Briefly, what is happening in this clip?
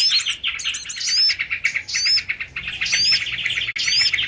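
A bird-lure recording of a noisy crowd of small songbirds.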